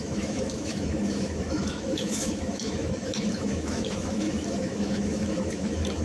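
Wet eating sounds: fingers squishing and mixing rice with curry on steel plates, chewing and lip smacks, with scattered sharp clicks. A steady low hum sits beneath.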